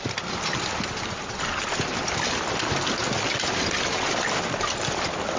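Many hooves clopping irregularly on the ground, with a sharper knock about three and a half seconds in.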